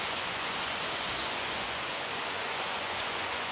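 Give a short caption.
Steady rushing ambient noise, even and unbroken.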